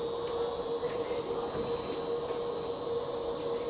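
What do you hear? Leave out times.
Plastic cast-film extrusion line running: a steady mechanical drone with a constant mid-pitched hum and a faint high whine.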